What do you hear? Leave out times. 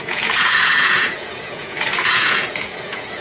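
LEGO Great Ball Contraption drum module running.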